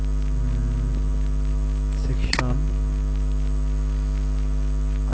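Steady electrical mains hum, with two sharp mouse clicks, one near the middle and one near the end.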